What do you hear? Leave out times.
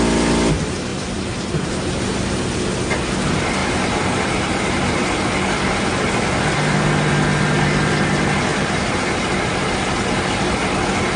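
Tsugami SS20 Swiss-type CNC lathe running a machining cycle, a steady machine hum under the hiss and splash of flood coolant spraying over the tooling.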